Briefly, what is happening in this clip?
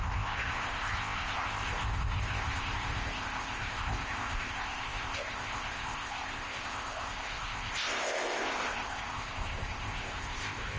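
Steady rush of flowing river water.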